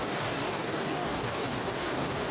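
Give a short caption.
Steady rushing of river water below a vine suspension bridge, an even, unbroken roar.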